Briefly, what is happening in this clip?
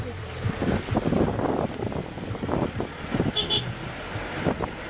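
Vehicle cabin noise on the move over a rough, potholed road: a steady engine and road rumble with frequent irregular knocks and rattles as the vehicle jolts.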